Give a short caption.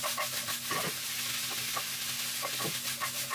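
Bok choy, shiitake and pork belly sizzling in a wok over high heat as they are stir-fried.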